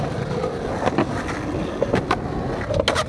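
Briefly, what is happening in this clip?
Skateboard wheels rolling on concrete, with several sharp clacks of the board.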